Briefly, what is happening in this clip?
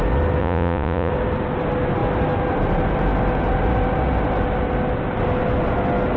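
Loud, constant static hiss from an analog FPV video link's audio channel, with two steady thin whining tones running through it, one wavering slowly in pitch.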